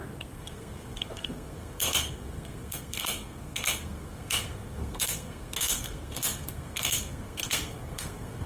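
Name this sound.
ratchet screwdriver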